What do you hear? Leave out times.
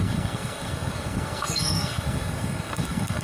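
Chopi blackbird pecking and rummaging in cracked corn in a feeder.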